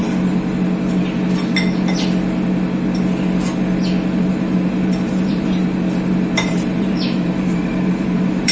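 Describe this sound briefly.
A metal spoon clinking now and then against ceramic bowls and a plate.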